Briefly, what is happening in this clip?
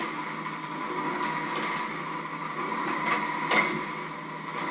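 Electric hand mixer running steadily in a metal bowl, its beaters clicking and knocking against the bowl.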